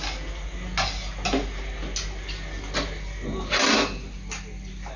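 Metal chopsticks and spoon clicking and tapping against stainless steel bowls and the serving tray while eating, a handful of separate light clinks, with one louder, longer scraping noise just before four seconds in.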